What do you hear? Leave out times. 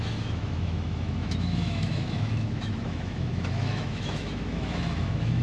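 Off-road truck engines running at low speed, the pitch rising and falling as the throttle is worked.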